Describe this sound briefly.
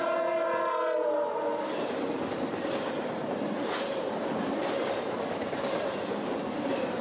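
Double-stack intermodal freight train rolling past at close range, its wheels on the rail making a steady, loud running noise.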